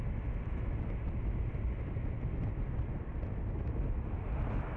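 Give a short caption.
Steady road noise of a car travelling on an expressway: a continuous low rumble of tyres and wind.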